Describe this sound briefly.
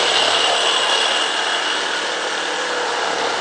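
Milwaukee M18 Fuel Super Sawzall reciprocating saw cutting through 2.5-inch galvanized steel pipe on regular, non-orbital stroke: a steady loud metal-cutting rasp with a high whine.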